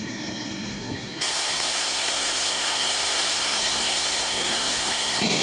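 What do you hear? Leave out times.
Steam locomotive standing with steam hissing steadily from it.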